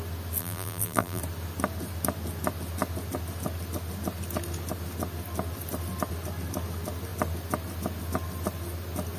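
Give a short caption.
Series of light clicks from the push buttons on a UD Quester truck's instrument cluster, pressed over and over to step through a service-reminder date setting, over a steady low hum.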